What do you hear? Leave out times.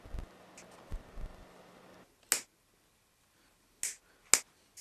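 Side cutters snipping the dry twig bristles of a broom head: short, sharp snips at irregular intervals, some fifteen to twenty in all.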